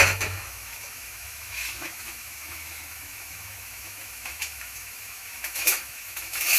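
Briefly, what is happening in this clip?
Crockery and kitchen utensils clinking as chips masala is dished up: a serving spoon knocks against a frying pan and a plate. The clinks are sharp and irregular, some ringing briefly.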